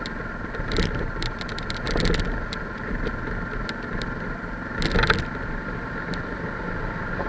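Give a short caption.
Yamaha XT660 single-cylinder trail motorcycle riding over a loose, stony dirt track: a steady engine drone with frequent knocks and rattles as the bike jolts over stones and ruts.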